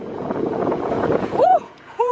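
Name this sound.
wind noise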